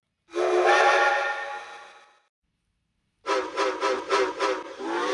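Multi-toned train whistle sounding a chord: one blast that fades out, then after a short pause a rapid string of about six short toots, then a long blast that slides up in pitch as it starts.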